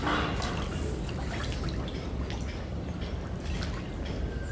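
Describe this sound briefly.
Water dripping and trickling in a small ditch: scattered faint drips and ticks over a low wash.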